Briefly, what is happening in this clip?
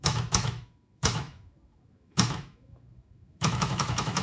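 Hermes Baby portable typewriter being typed on: long runs of rapid, evenly spaced key strikes, with a few louder single clacks between the first runs.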